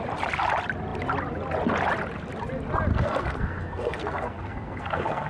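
Feet wading in shallow sea water, with irregular small splashes and sloshes, over faint voices in the background.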